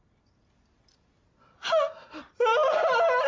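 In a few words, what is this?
human voice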